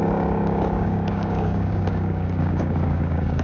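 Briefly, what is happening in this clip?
Yamaha MT-07 parallel-twin with the dB killer removed from its exhaust, pulling hard with its pitch rising.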